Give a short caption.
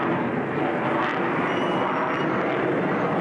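F-35C Lightning II fighter's single F135 afterburning turbofan at high power with the afterburner lit, as the jet maneuvers low overhead: a loud, steady rush of jet noise.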